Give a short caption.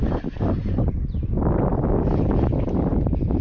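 Wind buffeting the microphone: a steady, loud, low rumble with a few light ticks.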